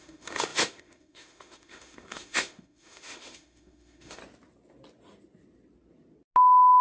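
A sheet of drawing paper torn and crumpled by hand, with several sharp rips, the loudest about a second in and two and a half seconds in. Near the end a loud steady beep tone cuts in and holds.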